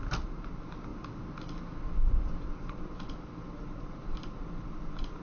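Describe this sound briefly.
Irregular sharp clicks of a computer mouse and keyboard.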